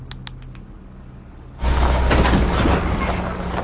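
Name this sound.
truck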